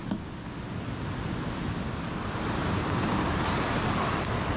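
Steady rush of river rapids, with the kayak's hull scraping over leaf litter and snow as it is dragged along the bank. One sharp knock comes about a third of a second in.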